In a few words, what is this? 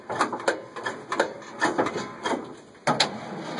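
truck engine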